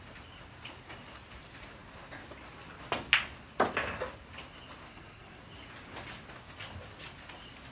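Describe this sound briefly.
A pool shot: the cue tip strikes the cue ball, the balls meet with a sharp clack, and a few knocks follow as the yellow object ball drops into a pocket. Insects chirp faintly and steadily in the background.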